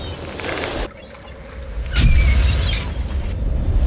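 Wind and surf noise with a steady low rumble and a few faint, high, wavering bird calls. The sound drops away about a second in and comes back after about two seconds.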